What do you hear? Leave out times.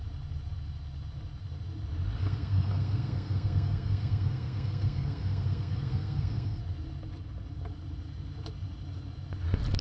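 Fishing boat's engine running steadily underway, a low rumble mixed with wind and water rushing past the hull.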